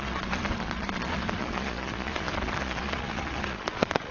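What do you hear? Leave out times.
Rain falling, a dense crackle of small drop impacts.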